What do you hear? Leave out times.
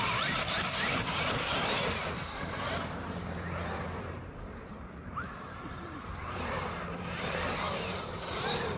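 Traxxas X-Maxx electric RC monster truck driving over grass. Its brushless motor and drivetrain whine, rising and falling in pitch with the throttle.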